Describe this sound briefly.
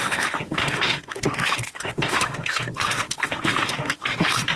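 Electrolux LTM15 15 kg top-load washing machine agitating a load of jeans in soapy water: continuous churning and splashing of water around the agitator, with a low steady hum underneath.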